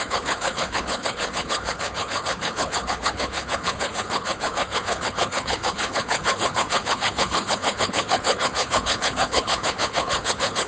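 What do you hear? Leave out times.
Electric chaff cutter running, its flywheel blades chopping green fodder stalks in a fast, even rhythm of cuts.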